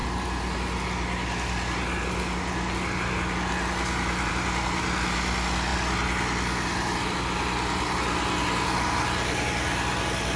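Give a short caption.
Idling diesel engines, a steady low hum.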